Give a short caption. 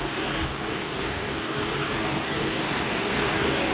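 A 25 kW high-frequency PVC tarpaulin welding machine running with a steady mechanical hum and hiss.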